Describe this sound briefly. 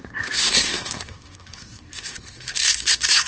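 Crinkly toy wrapping being handled and peeled open by hand.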